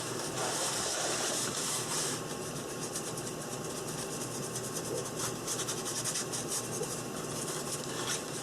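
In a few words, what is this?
paintbrush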